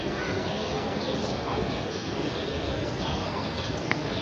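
Outdoor city ambience picked up by a phone's built-in microphone: a steady background hum with faint distant voices and scattered small bird chirps. There is a single sharp click about three and a half seconds in.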